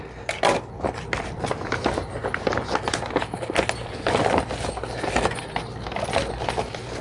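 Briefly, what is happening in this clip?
Clear plastic vacuum-sealed bag crinkling and tearing as it is pulled open by hand.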